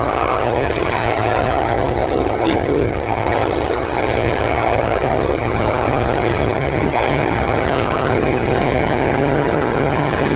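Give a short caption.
Inline skate wheels rolling steadily over pavement.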